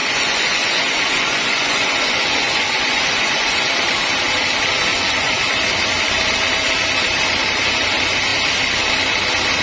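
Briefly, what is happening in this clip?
Sawmill band saw running steadily, its blade cutting lengthwise through a teak log.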